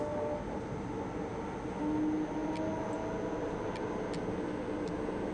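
MTR C-Train metro car running on the line, heard from inside the car: a steady rumble of wheels on rail with a steady whine from the traction motors. A few faint sharp ticks come about halfway through.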